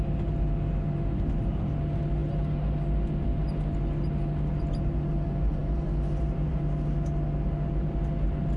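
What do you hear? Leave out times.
Cabin noise inside an Airbus A321 taxiing: a steady drone of the engines at taxi power and the cabin air, with a low hum and a couple of steady higher tones, and a few faint ticks.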